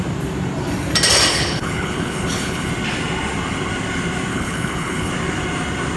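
Steady hum and rumble of gym background noise, with one sharp metallic clank about a second in.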